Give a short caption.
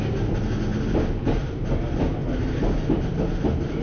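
A Melbourne SW6 W-class electric tram running along the track, heard from inside its passenger saloon: a steady, loud, low running noise of wheels on the rails and motors, with faint steady tones mixed in.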